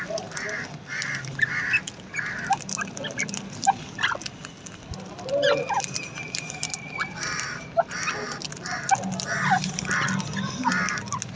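Captive grey francolins and budgerigars calling together: runs of short repeated calls at about two a second, scattered sharp chirps, and a held whistle-like note for a couple of seconds around the middle.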